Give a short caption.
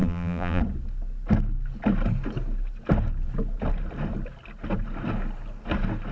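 Choppy water slapping and splashing against the hull of an Optimist sailing dinghy under way: a dense run of irregular slaps over a steady low rumble.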